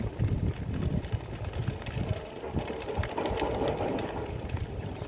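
Dry-brush bush fire burning: scattered crackles and pops of burning dry sticks over a low, uneven rumble, swelling a little around the middle.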